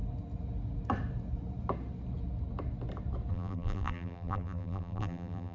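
Scattered light clicks and taps of plastic push-button contact blocks and a wire being handled during wiring, with the sharpest click about a second in.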